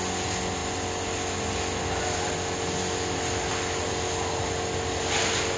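A steady mechanical hum with a low rumble and two faint steady tones, like machinery running on a building site. A brief faint rustle about five and a half seconds in.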